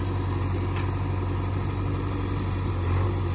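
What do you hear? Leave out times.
JCB 3DX backhoe loader's diesel engine running steadily as the machine works.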